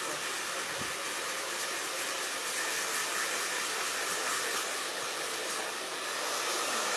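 Hand-held hair dryer running steadily, a rush of air with a faint steady whine from its motor.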